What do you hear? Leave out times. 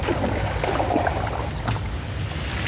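Wind buffeting the microphone as a low steady rumble, with rustling leaves and a few short snaps as genjer (yellow velvetleaf) stems are picked by hand.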